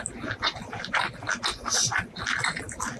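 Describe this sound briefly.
Close-miked ASMR chewing of a hand-fed mouthful of spicy beef tripe curry: a steady stream of wet, sticky mouth clicks and lip smacks.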